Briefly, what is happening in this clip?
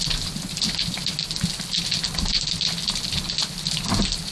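Underwater crackling of a rocky reef: a dense, faint stream of tiny sharp clicks typical of snapping shrimp.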